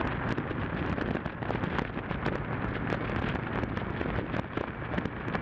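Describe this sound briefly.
Wind buffeting and crackling on a motorcycle-mounted action camera's microphone at road speed, over the steady low hum of a Yamaha TDM parallel-twin engine cruising at an even speed.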